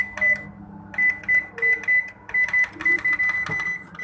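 Built-in microwave oven's keypad beeping: a short high beep with a click at each button press, pressed about a dozen times in quick runs to set the cooking time. A faint low hum sits underneath.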